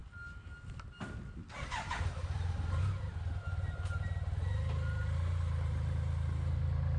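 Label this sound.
motorcycle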